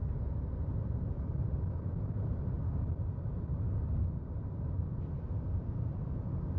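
Steady low rumble of a moving road vehicle, cutting off abruptly near the end.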